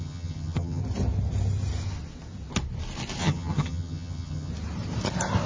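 A slice of strawberry tart is cut free and lifted from its shortcrust pastry shell. There is a thud about a second in, a few sharp crisp cracks around the middle and a rustle of handling near the end, over a steady low hum.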